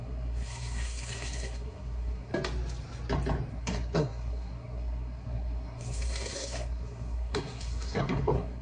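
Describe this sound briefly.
Hot broth ladled through a plastic canning funnel into a glass jar.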